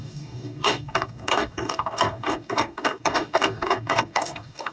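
Quick run of small, irregular clicks and taps starting about a second in, about four or five a second: metal and plastic parts at the needle plate and presser foot of a Juki MO-50e overlock being handled while its bent stitch finger is checked.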